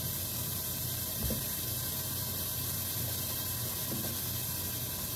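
Bacon sizzling steadily in a lidded pan as its fat renders, a constant hiss. A couple of faint soft knocks come from cloves of garlic being set on a wooden cutting board.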